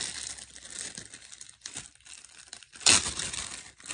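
Thin clear plastic crinkling as hands handle a plastic-wrapped ball and pull open a zip-top plastic bag. The crinkling comes in uneven bursts, the loudest a little after three seconds in.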